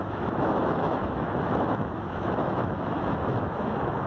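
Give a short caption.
Motorboat under way, heard mostly as loud, steady wind buffeting the microphone, mixed with water rushing along the hull.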